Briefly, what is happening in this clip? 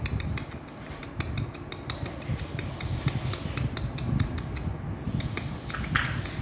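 A small plastic bowl clattering and scraping on a concrete floor as a puppy paws, mouths and pushes it, in a run of irregular knocks and clicks.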